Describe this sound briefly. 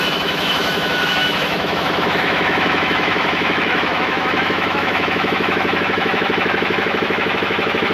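Large belt-driven band saw mill running while its blade rips lengthwise through a big log: a loud, steady machine noise with a fast, even pulsing underneath, and the hiss of the cut growing and easing a few times as the log is fed through.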